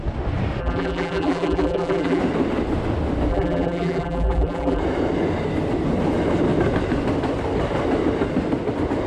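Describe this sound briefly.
A train passing on the rails: a steady low drone.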